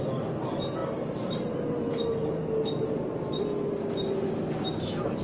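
Volvo B7TL double-decker bus heard from inside the lower deck: the diesel engine and driveline running steadily, with a whine that falls in pitch midway as the bus slows. Over it, the turn indicator ticks evenly, about three ticks every two seconds.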